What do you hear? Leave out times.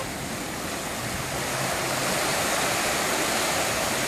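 Ocean surf washing around shoreline rocks.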